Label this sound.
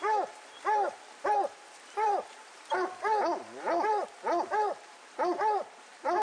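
dog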